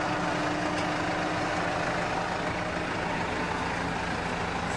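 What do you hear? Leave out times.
Farm tractor's diesel engine idling steadily.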